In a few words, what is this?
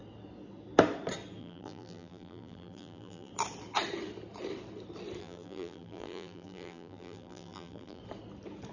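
dishes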